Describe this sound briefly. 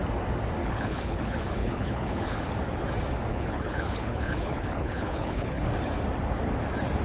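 Steady high-pitched insect chorus over a low, even rushing noise.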